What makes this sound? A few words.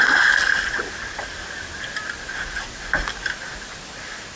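fish splash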